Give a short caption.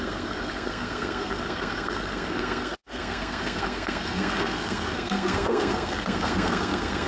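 Thick cream sauce with shrimp and mussels simmering in a frying pan, bubbling with small scattered pops, and now and then the scrape and knock of a utensil stirring it.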